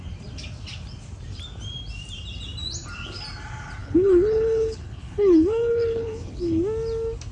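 Birds chirping, with high rising trills about one and a half to two and a half seconds in. Then come four short tonal calls about a second apart. Each dips in pitch, then rises to a held note.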